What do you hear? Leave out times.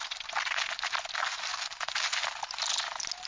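Handling noise on a phone's microphone: irregular rustling and crackling with scattered sharp clicks, coming and going in patches.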